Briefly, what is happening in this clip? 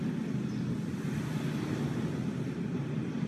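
Student concert band playing a low, rumbling texture with no clear pitch.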